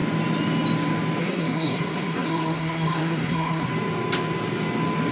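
Automatic tunnel car wash running, heard from inside the car: a steady mechanical rumble and hum of the wash equipment with water and foam on the car. A single sharp click about four and a half seconds in.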